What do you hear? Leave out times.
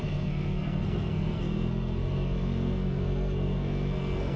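Side-by-side off-road vehicle's engine running under way on a dirt trail. Its pitch rises and falls several times as the throttle changes.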